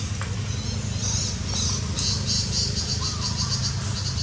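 Insect chirping in quick, evenly pulsed high trills that start about a second in and repeat in short runs, over a steady low rumble.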